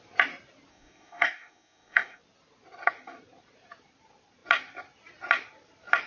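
Kitchen knife cutting peeled potatoes on a wooden chopping board: about eight sharp knocks of the blade on the wood, unevenly spaced at roughly one a second, with a pause in the middle.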